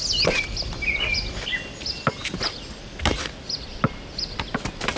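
A basketball bouncing on a concrete court: a handful of separate thuds at irregular spacing, the loudest about half a second in. Birds chirp between them.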